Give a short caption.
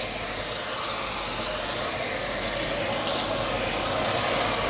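Tineco Pure One S12 cordless stick vacuum, used handheld with its brush head, running steadily at full power in manual mode as it sucks up spilled rice, with several louder, hissier spells.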